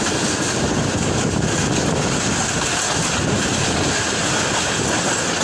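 Passenger train running along the track: a steady, loud rumble and rattle of the wheels and carriages.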